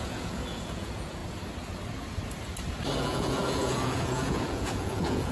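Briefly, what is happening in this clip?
City street traffic.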